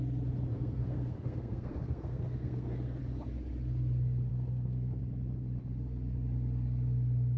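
Fishing boat's engine running with a steady low drone. From about half a second in, a rough irregular noise covers it for a few seconds.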